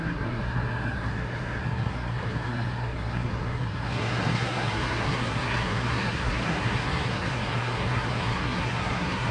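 Newly fitted cab blower motor of a Freightliner Classic being tested: it runs with a faint steady whine, then about four seconds in switches to a much louder rush of air. Near the end it shuts off and winds down with a falling whine, all over a steady low hum.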